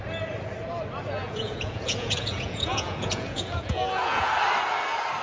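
Basketball thumping on the hardwood court, with two sharp bounces standing out, over a steady babble of arena crowd voices. Short high squeaks come in the middle, and the crowd noise swells about four seconds in as the shot goes up.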